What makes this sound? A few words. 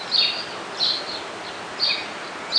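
bird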